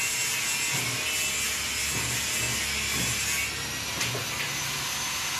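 Motorcycle tyre being fitted onto an alloy wheel on a tyre changer: a steady scratchy rubbing of the rubber bead against the rim and the machine's mount head. The rubbing changes character about two-thirds of the way through.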